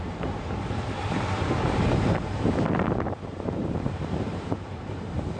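Busy outdoor station-front ambience: wind buffeting the microphone over a steady low rumble of the city and railway, louder from about one to three seconds in, with a few short knocks.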